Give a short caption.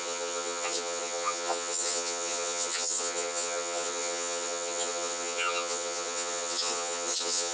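Plastic parts of a Thames & Kosmos Mega Cyborg Hand robot kit clicking, snapping and rubbing together as they are handled and fitted.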